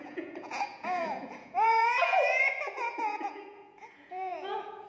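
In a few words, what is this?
baby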